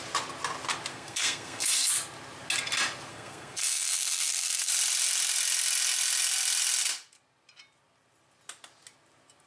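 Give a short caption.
Hand tools and steel bearing-press adapters being handled on a concrete floor.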